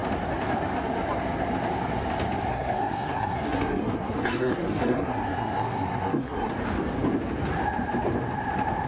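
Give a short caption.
JR East 209 series electric multiple unit running along the line, heard from the driver's cab: a steady running noise.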